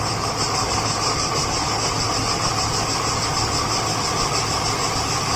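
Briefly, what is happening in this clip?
Castor C314 front-loading washing machine in the wash phase of an intensive cotton programme.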